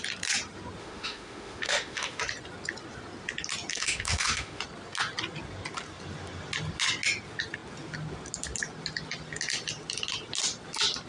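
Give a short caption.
Plastic Kinder Joy egg shell and its foil seal crinkling and crackling as they are handled, pulled apart and peeled, in about five short crackly bursts with pauses between.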